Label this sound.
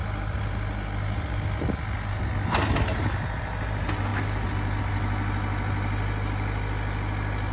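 excavator engine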